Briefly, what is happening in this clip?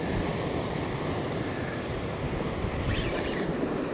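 Ocean swell surging and washing over the rocks, with wind buffeting the microphone.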